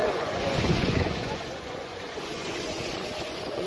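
Wind rushing over the microphone of a phone held out of a moving car's window, with road noise under it and a stronger gust about a second in. Voices are faintly audible at the start and end.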